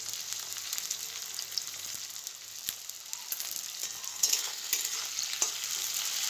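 Chunks of onion and green capsicum sizzling in hot oil in a metal wok, with a spatula scraping and clicking against the pan as they are stirred. The sizzle grows louder from about halfway through.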